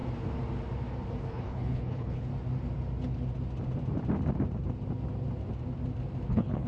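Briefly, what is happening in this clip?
A 1971 Ford F100 pickup driving along, heard from inside the cab: a steady engine hum over road and wind noise.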